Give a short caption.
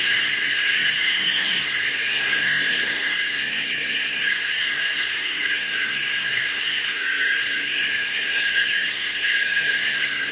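Small coaxial-rotor RC toy helicopter flying: its electric motors and rotors give a high, drill-like whine whose pitch dips and rises several times as the throttle changes.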